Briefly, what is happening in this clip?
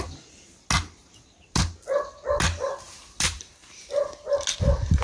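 Sharp, irregular strikes of a hand axe chopping and trimming a wooden stick, with a few heavier thuds.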